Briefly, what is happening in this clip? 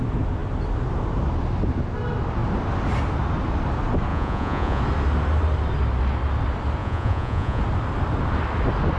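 Steady road noise from a car driving on city roads: tyre and wind noise over a constant low rumble.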